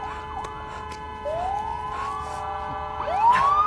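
Police siren in the film's soundtrack wailing, its pitch sweeping up twice, over a bed of steady held tones.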